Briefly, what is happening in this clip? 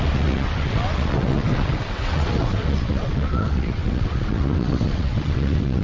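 Wind buffeting the microphone in gusts over a steady wash of small waves on a sandy shore.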